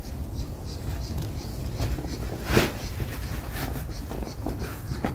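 Crickets chirping faintly in an even, repeating rhythm, with a short scraping rustle about two and a half seconds in and a few soft clicks near the end.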